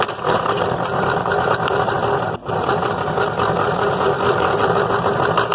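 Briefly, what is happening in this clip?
Scroll saw running, its freshly fitted blade cutting through a thick glued-up blank that includes two layers of oak, a steady rapid chatter.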